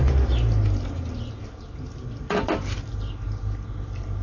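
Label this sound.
stirring liquid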